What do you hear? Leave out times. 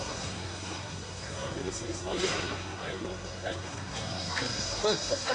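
Car-factory assembly-hall ambience: a steady machine hum under a bed of clanks and shop noise.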